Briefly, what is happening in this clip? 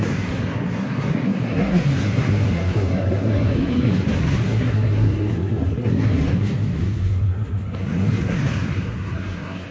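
Double-stack intermodal train of container well cars rolling past close by.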